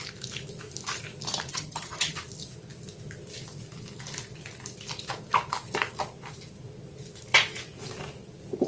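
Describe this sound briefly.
Hands working a bar of Dove soap in thick lather: soft wet squishing and crackling of foam.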